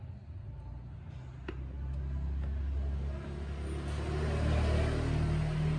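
A motor vehicle engine running, a low steady rumble that swells from about one and a half seconds in and is loudest near the end, with a single sharp click shortly before it swells.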